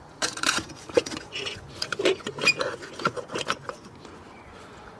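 Light, irregular clicks and knocks from hands working the oil line fittings and valve at the furnace burner, bunched over about three and a half seconds and then stopping.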